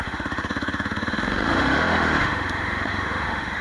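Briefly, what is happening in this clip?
Honda XL 600 R single-cylinder four-stroke motorcycle engine running on a rough dirt track.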